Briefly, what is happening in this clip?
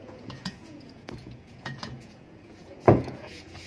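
A metal utensil clinks and scrapes in a stainless-steel bowl of noodles, with small scattered clicks.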